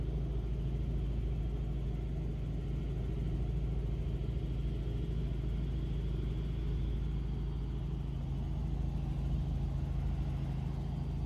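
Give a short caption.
Helicopter rotor and engine running steadily in flight, heard from on board as a loud, even low drone with a constant hum.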